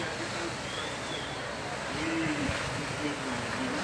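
Steady rushing noise from a burning house, with faint distant voices over it.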